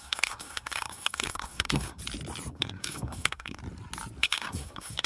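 Aerosol spray-paint can hissing in short, repeated bursts, with quick clicks in between.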